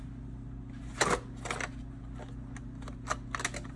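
Feeler gauge set being handled, giving a few sharp clicks and clacks of its blades and holder. The loudest comes about a second in and a quick cluster follows near the end, over a steady low hum.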